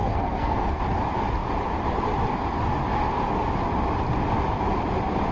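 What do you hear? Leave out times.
JR West 221 series electric train, with field-added excitation control of its traction motors, running along the line.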